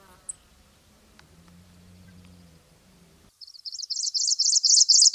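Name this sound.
chirping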